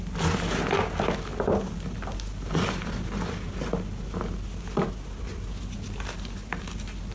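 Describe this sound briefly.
Pink reformed gym chalk crushed and crumbled between the fingers.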